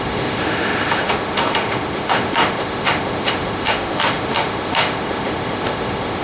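A run of about a dozen light, sharp clicks and taps, a few a second, as small parts and the laptop's plastic screen frame are handled while the LCD panel is being screwed back into place.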